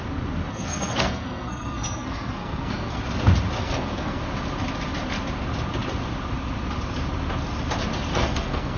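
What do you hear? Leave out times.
Volvo automated side-loader garbage truck working the curb: its diesel engine runs steadily while the hydraulic arm lifts carts and tips them into the hopper, with sharp knocks of carts against the truck.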